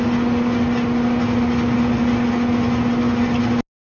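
A steady machine hum at one constant low pitch over background noise, cutting off abruptly near the end.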